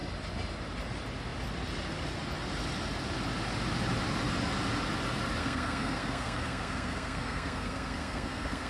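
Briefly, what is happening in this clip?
Latvian Railways DR1A diesel multiple unit arriving: its diesel engine and wheels on the rails grow steadily louder as it approaches and rolls past.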